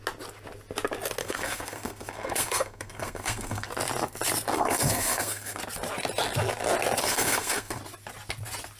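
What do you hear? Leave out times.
Clear plastic blister packaging being torn and peeled off an action figure's cardboard backing card, crinkling and crackling as it is handled.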